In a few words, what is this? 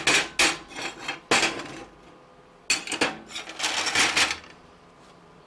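slag hammer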